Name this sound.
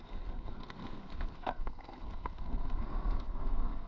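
wind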